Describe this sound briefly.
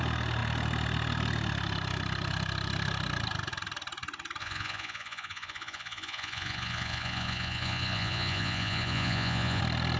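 Tractor diesel engine running steadily as it pulls a rotary tiller through a flooded paddy field.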